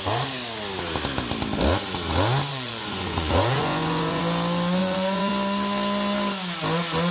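Small two-stroke chainsaw engine being test-revved after a pull start: several quick throttle blips, each rising and falling in pitch, then held at high revs for about three seconds with the pitch creeping up, before dropping back toward idle near the end.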